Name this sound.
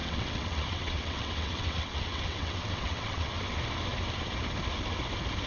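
wind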